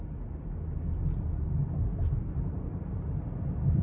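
Steady low rumble of engine and road noise inside the cabin of a 2023 Lincoln Aviator Black Label with its 3.0-litre twin-turbo V6, cruising on a paved road.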